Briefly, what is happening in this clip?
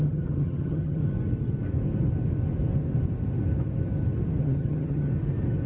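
Boeing 737 jet engines and airflow heard inside the cabin while climbing after take-off: a steady low rumble with a few faint steady whining tones over it.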